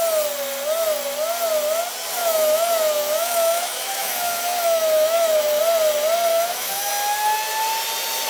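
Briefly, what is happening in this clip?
Table saw ripping a wooden board.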